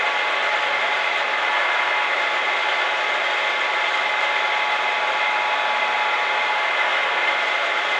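Drill press running steadily with a constant whine over a hiss, a small bit drilling a cross-pin hole in a cocobolo wood handle scale.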